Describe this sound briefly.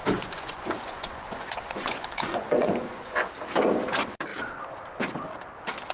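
Scattered knocks, clunks and rattles as someone moves about in a pickup truck's bed and fits a wooden frame piece against the headache rack, with tools on a tool belt jingling.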